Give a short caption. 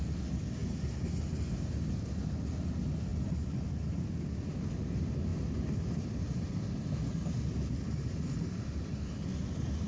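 Mixed freight train cars (tank cars, covered hoppers and boxcars) rolling past at a steady cruising speed, their steel wheels running on the rails with an even, unbroken noise.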